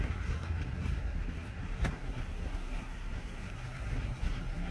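Vehicle engine running with low rumbling road noise, heard from inside the cabin while driving, and a single sharp click about two seconds in.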